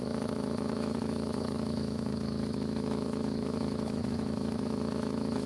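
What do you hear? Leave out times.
Motorcycle engine running steadily and loud, close to the microphone.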